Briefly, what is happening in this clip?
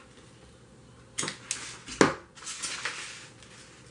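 Stiff cardstock paper petals rustling and tapping against a tabletop as they are moved into place and pressed down.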